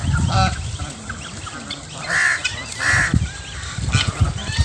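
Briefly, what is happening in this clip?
A mixed poultry flock of chickens and helmeted guineafowl calling, with many short, scattered calls.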